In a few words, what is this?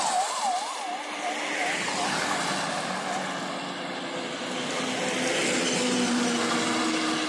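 traffic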